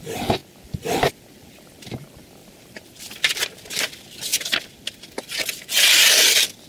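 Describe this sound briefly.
A series of short, dull rubbing strokes.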